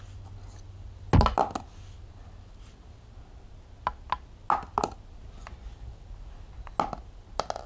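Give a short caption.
A plastic marker being flipped and landing again and again on a magazine.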